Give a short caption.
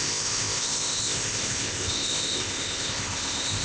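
Miniature four-cylinder OHV diesel engine model running steadily on its small electric drive, a continuous mechanical whir of motor, gears and valve train with a thin high-pitched whine over a low hum.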